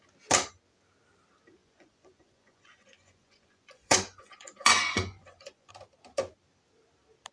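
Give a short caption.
Small plastic toy train engine parts clicking and clattering as they are handled, pulled apart and set down on a table. The sound comes as scattered light clicks.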